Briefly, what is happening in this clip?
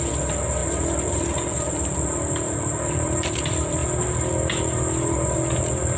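Insects trilling: one steady, unbroken high-pitched note, with a few sharp clicks scattered through it.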